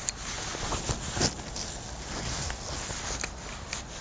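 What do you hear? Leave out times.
A cast with a spinning rod and reel: a soft rushing of line running off the spool, with a few light clicks from the tackle.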